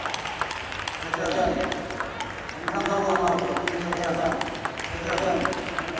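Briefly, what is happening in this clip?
Table tennis balls clicking off rackets and the table in quick, uneven series during a warm-up rally, with other balls in play around the hall.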